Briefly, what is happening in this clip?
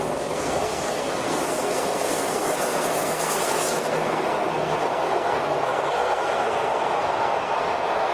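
Steam locomotive 60163 Tornado, an LNER Peppercorn A1 Pacific, passing with its train.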